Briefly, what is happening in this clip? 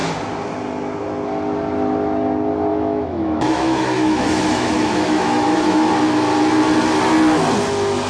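Supercharged drag-racing car engines at full throttle. A blown Camaro launches and its engine climbs in pitch as it pulls away down the strip, fading with distance. After an abrupt cut, another blown car's engine revs hard and steadily through a tyre-smoking burnout.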